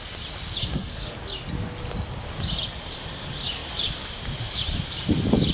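Small birds chirping in short, repeated high calls over a low outdoor rumble that swells near the end.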